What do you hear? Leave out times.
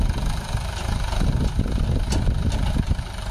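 Mahindra 575 DI tractor's four-cylinder diesel engine running while its hydraulic tipping trailer is raised to dump the load.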